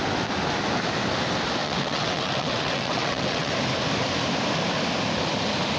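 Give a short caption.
Small waterfall pouring over rocks into a pool, with the stream running high and fast between boulders after rain. It makes a steady, even rush of water.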